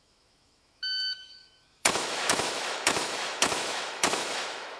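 A shot timer's start beep, then a carbine-length AR-style rifle firing five quick shots, about half a second apart, each echoing across the range.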